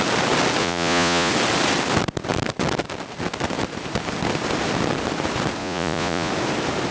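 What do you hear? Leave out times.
Steady roar of ocean surf breaking.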